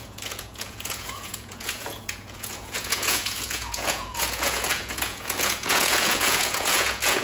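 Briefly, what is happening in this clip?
Plastic lolly packets crinkling and rustling as they are handled and torn open, with sweets tipped out of them into glass jars.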